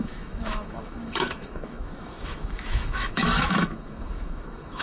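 Scattered clinks of a metal spoon, pots and lids against metal trays, with a louder clatter about three and a half seconds in. A steady high cricket chirr runs underneath.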